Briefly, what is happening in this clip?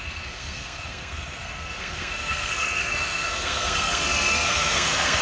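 Canadian Pacific freight train's diesel locomotives approaching and passing close by.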